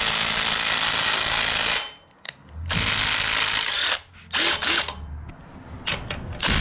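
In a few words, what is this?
cordless drill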